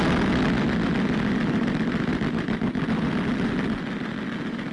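A line of Vickers .303 water-cooled machine guns firing together, their rapid shots merging into one dense, continuous rattle that starts suddenly and eases slightly about four seconds in.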